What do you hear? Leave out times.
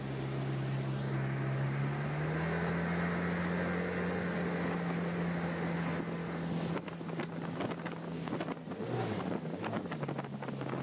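Motorboat engine running at speed.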